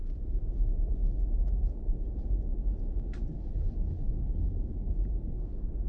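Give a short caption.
Wind buffeting a handheld camera's microphone: a loud, uneven low rumble, with a few faint handling clicks.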